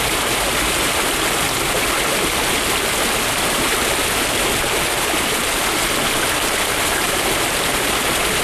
Old Spicewood Springs Rd, Austin, TX, USA - Lower Bull Creek Waterfall, Austin Texas
Recording of a waterfall on lower Bull Creek, part of the network of green belts in Austin, Texas. Recorded with a Tascam DR22, at about two meters distance.